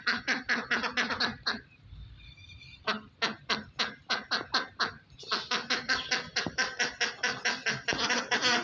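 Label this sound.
poultry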